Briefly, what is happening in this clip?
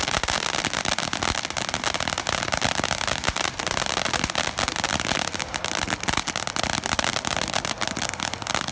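Devil's Poison firework fountain burning.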